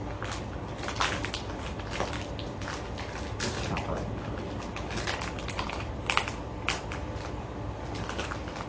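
Plastic packaging being handled and opened, with irregular crinkling rustles and scattered sharp clicks.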